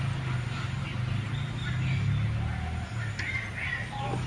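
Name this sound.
bird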